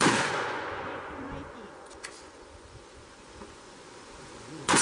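Two shots from a .44 Magnum revolver loaded with hot .44 ammunition, one just after the start and one near the end, nearly five seconds apart. Each is a sharp crack followed by a long echo that dies away.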